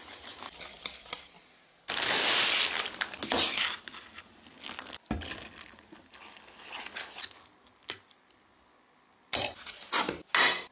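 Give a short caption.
A metal spoon stirring and scraping macaroni through thick cheese sauce in a stainless steel saucepan, in several short spells, with a few sharp clinks of metal on the pot.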